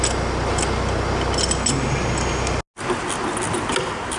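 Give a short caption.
Light metallic clinks and rattles from parts and hand tools being handled while fitting components around the turbocharger, over a steady low hum.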